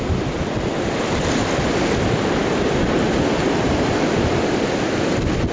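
Ocean surf breaking and washing up a sandy beach, with wind buffeting the microphone.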